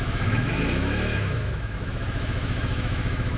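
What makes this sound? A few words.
motorcycle engine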